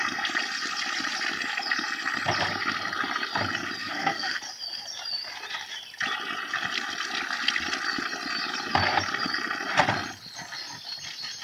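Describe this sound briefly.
Spring water from a fountain spout pouring into plastic bottles, the rushing breaking off for a moment several times as bottles are swapped, with knocks of the plastic bottles being handled.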